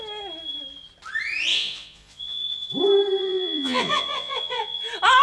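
A steady high-pitched whistle breaks off about a second in, with a short rising whistle sweeping up into it. It then comes back and holds under laughter and voices, which grow loudest near the end.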